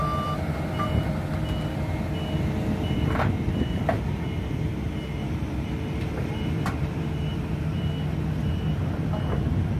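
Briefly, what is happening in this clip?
Heavy diesel construction machinery and a low-bed trailer truck running steadily, with a reversing alarm beeping.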